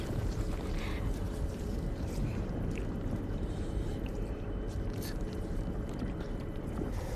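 Low, steady rumble of a ship's interior ambience, with faint water sounds and a few soft ticks. It swells up near the end.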